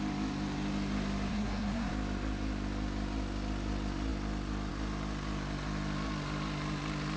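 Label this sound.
motorcycle engine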